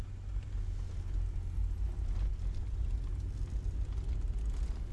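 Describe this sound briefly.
Car driving over rough, ridged lake ice, heard from inside the cabin: a steady low engine and road rumble with knocks as the car jolts.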